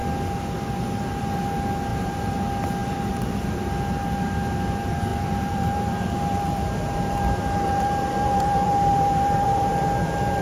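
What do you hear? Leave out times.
Electric inflatable blower running steadily as it fills a vinyl water slide: a constant whine over a rushing of air.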